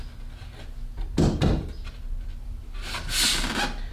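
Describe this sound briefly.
Plywood seat top being set down and shifted on its wooden seat frame: several hollow wooden knocks.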